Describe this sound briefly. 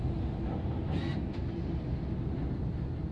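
Aerial tram cabin running down its cables.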